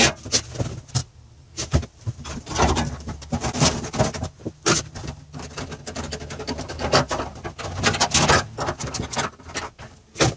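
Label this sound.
drill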